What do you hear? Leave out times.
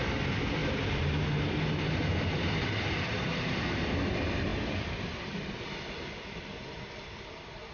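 EN57 electric multiple unit pulling out of the station.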